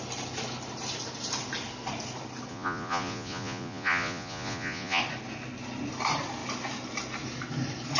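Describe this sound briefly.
A dog eating raw chicken: wet licking and chewing with many sharp crunches and clicks.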